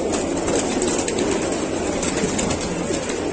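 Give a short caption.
A loft full of pigeons cooing, with wings flapping as the birds are stirred up by someone reaching in to catch them.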